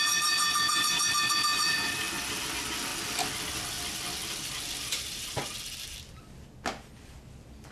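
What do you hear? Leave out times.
Atlas metal lathe running with a carbide circular saw blade on the spindle.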